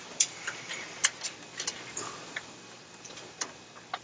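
Scattered light clicks and taps at uneven intervals, about a dozen, the loudest about a second in, over faint room noise.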